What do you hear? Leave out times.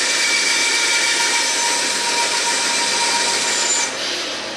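Bandsaw ripping through an oak block: a steady machine whine with the hiss of the blade cutting wood.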